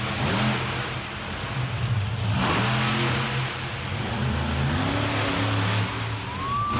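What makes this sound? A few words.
monster truck engine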